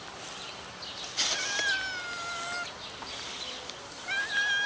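A cat meowing twice, in two long drawn-out meows: the first starts about one and a half seconds in, and the second comes near the end.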